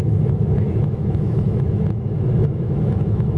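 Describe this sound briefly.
Steady, even cabin noise of a Boeing 777-300ER in flight on approach: the low rumble of its GE90-115B engines and the rush of air past the fuselage, heard from a seat beside the engine.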